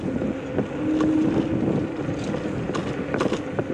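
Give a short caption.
Zero 10x electric scooter being ridden along a paved path: a low motor whine that wavers slightly in pitch with speed, over steady tyre and wind noise, with scattered sharp clicks and rattles.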